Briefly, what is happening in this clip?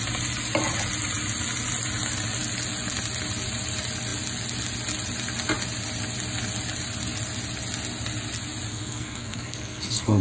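Diced potatoes frying in a skillet.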